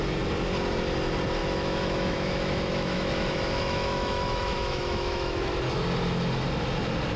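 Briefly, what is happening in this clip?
Aprilia Tuono V4 Factory's V4 engine running hard on track, its pitch gliding up and down and jumping sharply several times as it shifts gear and slows for corners.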